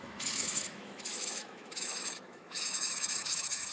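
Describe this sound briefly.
Aerosol cable lube sprayed through its red extension straw into a motorcycle throttle cable's sheath. It hisses in four short squirts.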